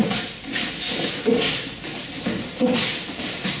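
Repeated short grunts of effort from a sambo wrestler, one or two a second, as he drills quick gripping throw entries on the mat, with jacket and foot noise.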